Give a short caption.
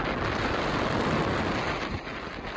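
Wind buffeting the microphone.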